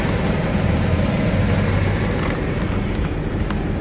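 Mercedes-Benz GLE 43 AMG's twin-turbo V6 idling, heard from inside the rear cabin as a steady low hum.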